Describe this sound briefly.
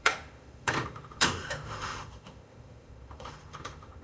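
Metal spatula knocking and scraping against a steel wok while stir-frying sliced carrots: irregular sharp clinks and short scrapes, a couple of dozen spread unevenly through the time.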